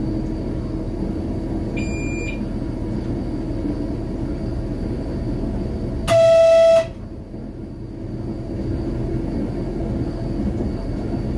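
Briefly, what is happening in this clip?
RA2 diesel train under way, heard from inside the driver's cab: steady engine and wheel noise.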